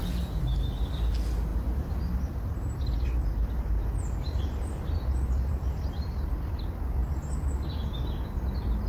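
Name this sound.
splash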